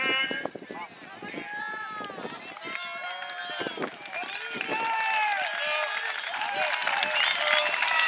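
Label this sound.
voices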